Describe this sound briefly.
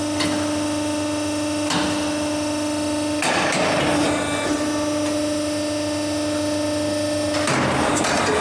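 Ormac toe-lasting machine running with a steady hum, giving single sharp clicks.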